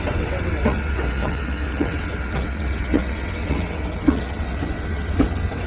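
Santa Maria Valley No. 205 steam locomotive moving slowly past, with a steady hiss of steam over a low rumble and a sharp clank about once a second.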